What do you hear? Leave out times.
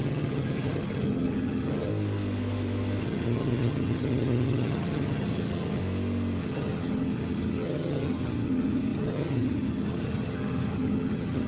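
Linhai 300 ATV's single-cylinder four-stroke engine running while the quad is ridden, its pitch rising and falling repeatedly with the throttle.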